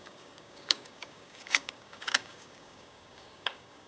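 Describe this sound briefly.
Clear plastic sleeve around a silver bar crinkling and clicking as it is handled in the fingers: a scattered string of short, sharp clicks, about eight of them, with quiet gaps between.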